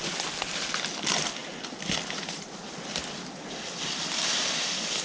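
Footsteps and gear rustling of hikers picking their way down steep, rough ground: a few scattered crunches and knocks, the loudest about one and a half seconds in, over a faint steady hiss.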